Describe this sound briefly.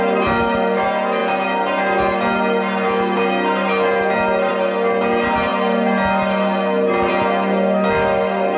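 Full peal of five swinging bronze church bells heard from inside the belfry, their strikes overlapping in an unbroken, steady ringing. The bells are four Schilling bells cast in 1962 (strike tones g', b', c'', d'') and one bell cast in 1772 (e-flat'').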